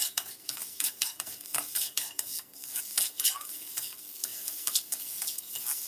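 Metal spatula scraping and clacking against a steel wok in quick, irregular strokes as chopped scrambled egg is tossed, over a light sizzle of the hot pan.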